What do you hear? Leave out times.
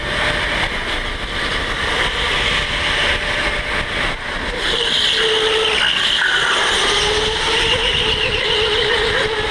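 Electric go-kart motor whining under way, its pitch sliding up and down again and again as the kart speeds up and slows for the corners, over a steady low rumble, heard from a camera riding on the kart.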